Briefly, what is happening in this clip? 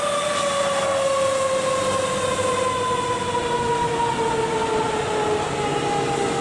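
Fire ladder truck's siren winding down in one long, slow, falling wail as the truck pulls away, the coast-down typical of a mechanical siren.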